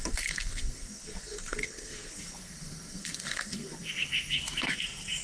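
Woodland ambience: birds chirping, mostly in the second half, over a steady faint high-pitched drone, with scattered sharp clicks and knocks.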